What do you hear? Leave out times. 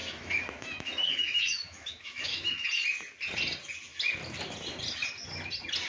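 A group of caged Bengalese finches (society finches) chirping and calling in a continuous chatter of short, high notes, with wings fluttering and rustling as they flit between perches.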